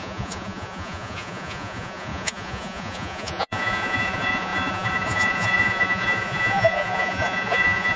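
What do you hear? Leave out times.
A commuter train rumbling away with wind on the microphone.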